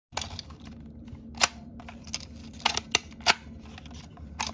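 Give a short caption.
Long fingernails clicking and tapping on the hard plastic of a toy capsule's hinged compartment doors, a string of sharp separate clicks.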